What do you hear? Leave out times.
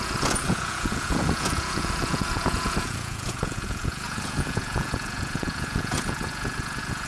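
Motorcycle engine running under way on a rough dirt road, with wind rushing over the microphone.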